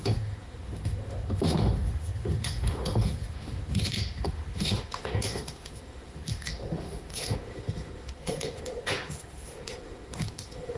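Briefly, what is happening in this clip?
Hand tools working leather: irregular short snips, scrapes and clicks.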